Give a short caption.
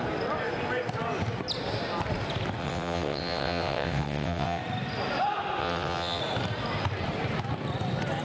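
Players' shoes on a hardwood sports-hall floor: running footfalls, knocks and several short high squeaks, under continuous chatter and shouts from players and spectators in a large echoing hall.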